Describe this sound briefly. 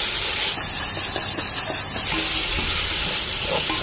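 Onion-tomato masala sizzling in a metal pot as fresh mint and coriander leaves are stirred in with a wooden spoon.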